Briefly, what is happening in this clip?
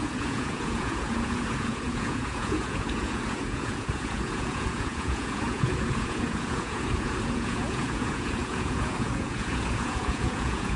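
Jets of a large outdoor fountain splashing steadily into the basin as a constant rushing hiss.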